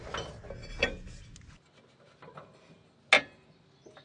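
Electric PTO clutch-brake on a zero-turn mower clicking as it is switched on and off with the key on, testing the newly installed unit: a few sharp clicks, the loudest about three seconds in.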